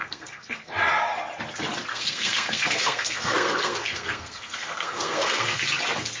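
Near-freezing water poured from a plastic bottle over a man's head and body, splashing and streaming down onto him and the shower floor from about half a second in.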